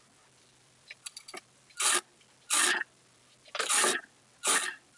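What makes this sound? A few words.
fabric rubbing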